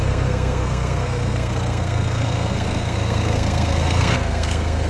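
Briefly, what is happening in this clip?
Minibus engine running steadily with a low hum.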